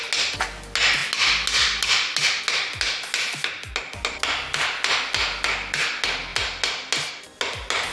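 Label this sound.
tapping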